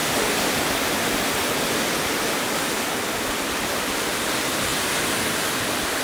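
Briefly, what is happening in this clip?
Ocean surf breaking over rocky ledges and washing back.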